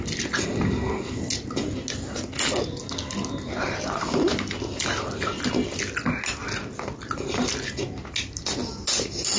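Wet eating sounds close to the microphone: chewing, lip smacks and sucking clicks as curried chicken is eaten with the fingers, with a few sharper, louder smacks near the end.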